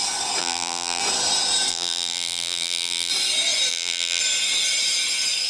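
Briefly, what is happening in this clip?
Steam wand of a DeLonghi Magnifica Rapid 3300 espresso machine frothing milk in a stainless steel pitcher.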